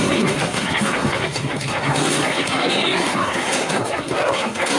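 Quail calling from wire-mesh cages, mixed with rustling and clicking as a bird is put into a cage. A sharp click near the end.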